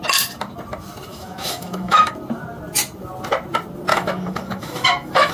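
Irregular sharp clicks and light knocks of wooden bird-cage parts being handled and fitted together, about seven of them spread over a few seconds, over a faint steady low hum.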